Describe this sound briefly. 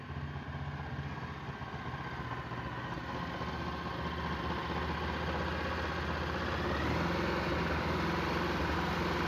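ZS Power Pro Equip 620GB 20 hp engine running.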